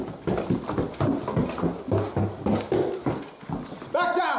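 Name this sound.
voice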